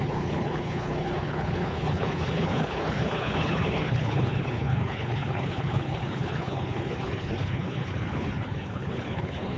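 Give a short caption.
Motorcycle riding along at a steady speed: its engine running under a constant rush of wind and road noise, with other motorcycles and scooters riding close by.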